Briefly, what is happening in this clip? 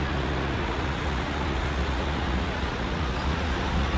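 Steady background rumble of road traffic, an even noise with no single vehicle or train standing out.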